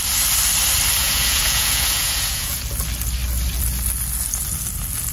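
White wine sizzling in a hot frying pan of melted butter, garlic and salt as it reduces into a sauce. The sizzle is loudest at first and then slowly eases to a steadier bubbling hiss.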